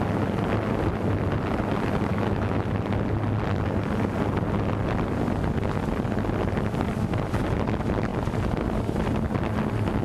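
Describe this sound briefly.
DJI Phantom 2 quadcopter's electric motors and propellers buzzing steadily, heard through the GoPro carried on the drone, with wind rushing over its microphone.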